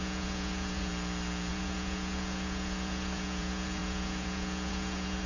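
Steady electrical mains hum on the recording, a low buzz with a few fixed tones and faint hiss above, unchanging throughout.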